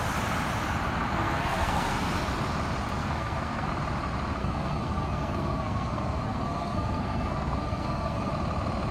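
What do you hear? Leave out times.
Fire truck's diesel engine idling steadily with its rumble, a steady high tone running over it.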